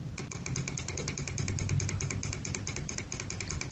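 A computer key tapped rapidly and evenly, faint clicks about ten a second, stepping the cursor back through a calculator entry.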